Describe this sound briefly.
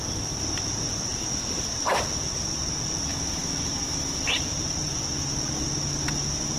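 Steady, high-pitched insect chorus from the wooded shore.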